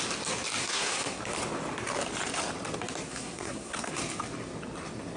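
Paper-and-foil food wrapper being crinkled and handled, with scattered small crackles.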